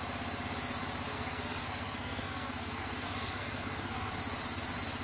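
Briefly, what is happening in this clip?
Sawmill band saw running steadily while its blade cuts lengthwise through a crooked mahogany log, a continuous machine hum with the cutting noise over it.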